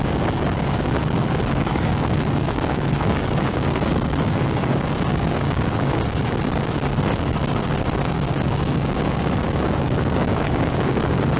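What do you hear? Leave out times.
Helicopter engine and rotor noise heard from inside the cockpit in steady low flight: a loud, even drone with a constant low hum.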